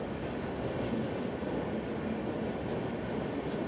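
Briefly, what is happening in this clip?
Mahanagri Express passenger train running on the line, a steady rumble and clatter of the coaches on the track.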